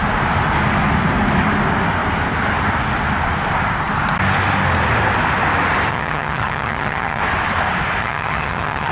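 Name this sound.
jet engine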